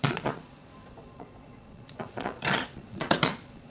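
Handling at a fly-tying vise while whip-finishing the thread: a sharp click at the start, then a cluster of light metallic clicks and rustles about two to three and a half seconds in.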